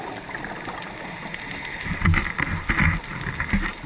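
Water noise: a steady wash, then from about two seconds in a run of loud bubbling bursts.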